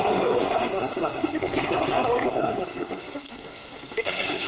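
Scuba diver's exhaled bubbles rushing from a regulator, heard underwater: a long burst of bubbling, a quieter pause about three seconds in, then another burst near the end.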